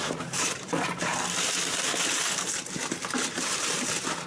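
Tissue paper crinkling and rustling as it is handled in an opened box, with a sharp click about a second in.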